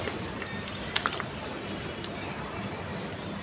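Hands pressing and crumbling potting soil around a rose plant in a pot: faint rustling over a steady background hiss, with a couple of sharp clicks about a second and a quarter in.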